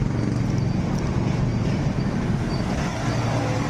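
Road traffic: a steady low motor-vehicle engine drone.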